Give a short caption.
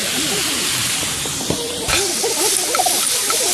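Beef sirloin steak and vegetables sizzling in a hot, smoking pan, with scattered sharp clicks of metal tongs and popping fat.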